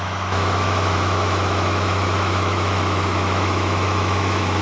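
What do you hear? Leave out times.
Large farm tractor's diesel engine running steadily under load while pulling a plough, a deep even hum that swells slowly.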